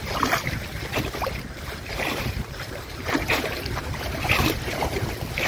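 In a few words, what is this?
lake waves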